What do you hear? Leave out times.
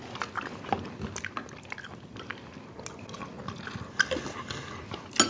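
Eating sounds at a table: metal spoons clicking and scraping against ceramic bowls and plates, many short clicks, with soup slurped from a spoon now and then.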